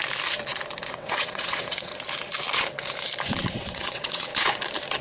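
Foil Pokémon trading card booster pack wrapper being torn open and crinkled: an irregular run of crackles and rustles, with several louder crinkles.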